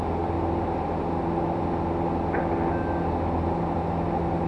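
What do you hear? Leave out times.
Steady drone of a light single-engine airplane's piston engine and propeller in flight, heard inside the cockpit.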